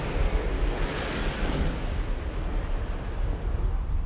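Wind blowing across open, flat ice and buffeting the microphone, a steady rush with a deep rumble underneath.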